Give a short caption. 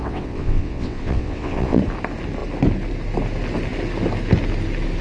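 Chevrolet Colorado pickup crawling slowly over rocks. Its tyres crunch and crack on stone and gravel over the low, steady run of the engine, and all of it grows louder as the truck comes close.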